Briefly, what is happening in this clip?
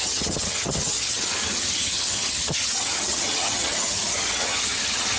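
Steam jet from an Airtek steam wash machine's spray gun, a loud steady hiss.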